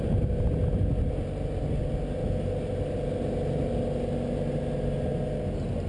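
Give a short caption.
BMW F800GS parallel-twin engine running under way, with wind and road noise on the camera.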